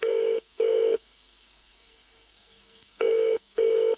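Telephone ringing in the British and Irish double-ring pattern: two short rings, a pause of about two seconds, then two more.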